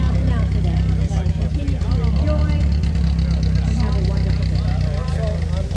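An engine running steadily at idle, a low hum, with people talking around it.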